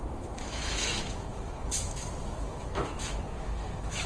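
Handling noise from a handheld camera being carried and swung round: a steady low rumble with a few brief rustles about one, two and three seconds in.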